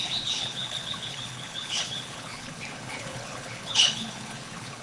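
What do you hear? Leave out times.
Shallow muddy water trickling and splashing as it is worked by hand, with birds chirping now and then.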